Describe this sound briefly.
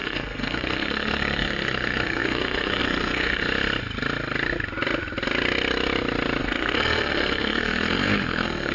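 Suzuki LTZ400 quad's single-cylinder four-stroke engine running under way, its revs rising and falling.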